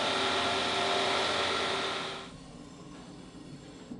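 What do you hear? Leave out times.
Belt grinder running with a steel dagger blade pressed against the belt to grind its bevels: a harsh, steady rasp that shifts as the blade is worked.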